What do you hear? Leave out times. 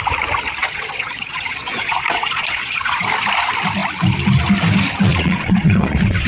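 Water trickling and dripping from a bamboo lift net (dharma jal) as it is raised out of shallow floodwater, with small fish splashing in the mesh.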